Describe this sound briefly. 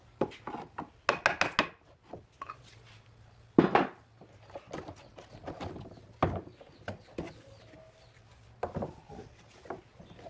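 Irregular sharp wooden knocks and clatters: a chisel prying a curved bent-wood strip loose from its wooden bending form, and the freed strip knocking against the form and the bench. Fainter rubbing and scraping of wood between the knocks.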